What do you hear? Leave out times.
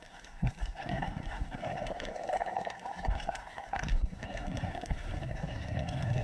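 Underwater ambience: muffled water movement with scattered sharp clicks and knocks.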